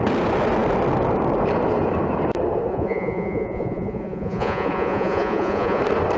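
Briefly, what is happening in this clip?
Ice hockey game noise picked up by a rinkside camera: a loud, crackly rush of skates on ice, broken by sharp knocks of sticks and puck.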